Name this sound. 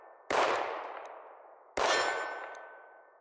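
revolver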